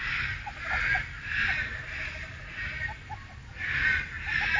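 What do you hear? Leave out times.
Meerkats play-fighting: a string of short, harsh calls, with a few low, rapidly pulsing trills between them.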